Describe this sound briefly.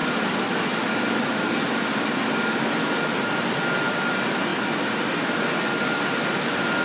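Automotive-glass screen-printing line with its infrared dryer running: a steady rushing machine noise, with a faint high-pitched whine.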